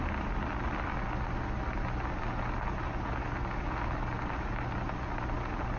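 Heavy rain falling on a wet, flooded asphalt road: a steady hiss of many drops splashing into standing water.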